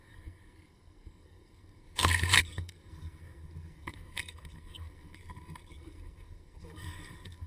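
Dirt bike engine running low in the background, broken about two seconds in by a sudden loud half-second scrape and clatter, followed by a few sharp knocks as the bike comes into contact with the fallen one.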